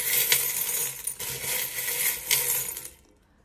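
A heap of small metal charms clinking and jingling against each other and a ceramic bowl as hands stir through them; the clatter stops about two and a half seconds in, leaving a single small tick near the end.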